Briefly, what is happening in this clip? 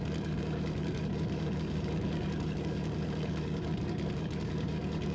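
Cammed 6.1-litre Hemi V8 of a Dodge Challenger SRT8 idling steadily through catless midpipes, resonator-deleted exhaust and stock mufflers, heard at the tailpipes.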